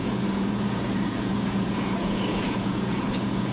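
Steady low electrical hum of a running room appliance, with a few faint light clicks as scissors are handled and set to the packing tape of a cardboard box.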